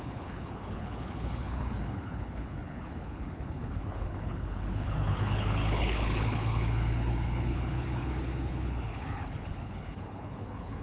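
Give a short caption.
A city bus passing close by over steady road traffic.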